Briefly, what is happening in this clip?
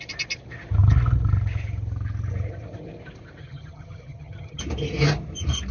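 A mating pair of lions growling deeply.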